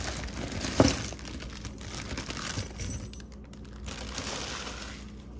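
A bag of mixed costume jewelry being dumped out: the bag rustles and the metal pieces spill and clink together, with one sharp clatter about a second in.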